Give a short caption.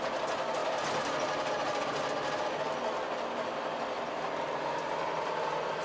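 MZ775 tractor's engine and drivetrain running steadily, heard from inside the cab.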